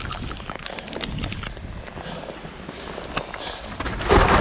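Wind buffeting the microphone as a low rumble, with scattered small clicks and a louder rush of noise near the end.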